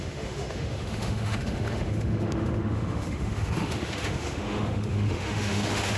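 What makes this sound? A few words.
boat engine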